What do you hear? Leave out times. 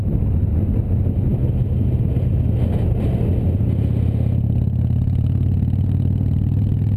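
Harley-Davidson motorcycle's V-twin engine running steadily at cruising speed, with wind rushing over the microphone.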